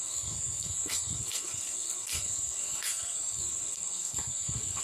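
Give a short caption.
Crickets chirping steadily, with close-up hand-eating sounds over them: soft chewing and now and then a sharp click against a metal plate.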